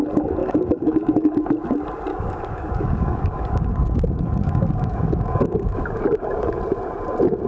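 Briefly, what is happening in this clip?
Muffled underwater noise heard through a camera's waterproof housing: a steady low rumble and gurgling of water, with a faint steady hum.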